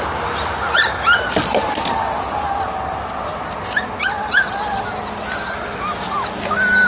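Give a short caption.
Six-week-old beagle puppy whimpering and yipping.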